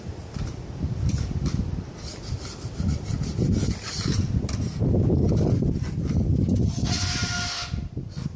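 Hand scraping and rubbing along the bottom track of a uPVC tilt-and-slide door in irregular strokes, with one louder, higher scrape and a faint brief squeal about three quarters in.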